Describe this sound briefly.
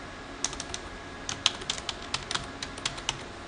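Computer keyboard keystrokes, typed in short irregular runs of clicks with brief pauses between them.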